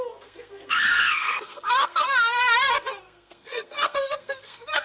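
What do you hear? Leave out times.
People crying out in pain as they are whipped: loud screams and long wails whose pitch wavers.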